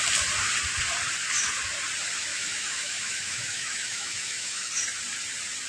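Steady hiss of rainfall, slowly getting quieter, with two faint short high chirps.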